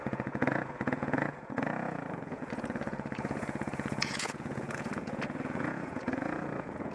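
Dirt bike engine running as the bike rides single track, its pitch rising and falling with the throttle. About halfway through there is a short, sharp scrape as brush hits the bike and rider.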